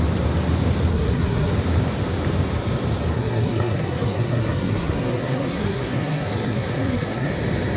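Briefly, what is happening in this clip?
Yellow Berlin U-Bahn small-profile train standing at the platform, giving off a steady low hum and rumble.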